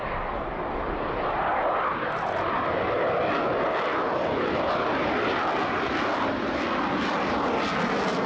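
F-16 Fighting Falcon fighter jet passing overhead in a display, its single jet engine giving a loud, ear-splitting, steady rush of noise that swells a little about one and a half seconds in.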